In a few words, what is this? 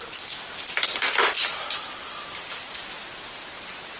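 clicks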